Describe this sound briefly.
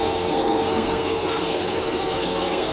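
Compressed-air paint spray gun hissing in spells over a steady machine hum as it sprays paint.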